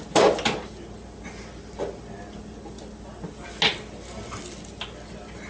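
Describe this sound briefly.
Scattered knocks and clicks of hands and hardware working at a newly mounted microwave and the cabinet above it.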